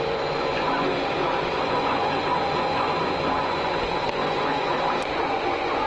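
Servo motors and ball screws of a CNC-converted Acra 9x42 mill driving the table along its axes under program control: steady mechanical running with several held tones that shift slightly as the moves change.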